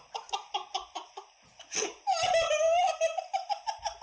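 A man laughing hard, a quick high-pitched ha-ha-ha. It dies down about one and a half seconds in, then breaks out again louder about two seconds in.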